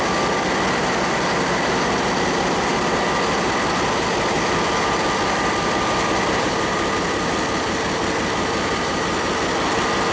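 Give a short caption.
GE 7FDM12 twelve-cylinder medium-speed marine diesel, a ferry's #2 main engine, running steadily at about 660 rpm, heard up close in its engine room. A steady high whine sits over the engine's din.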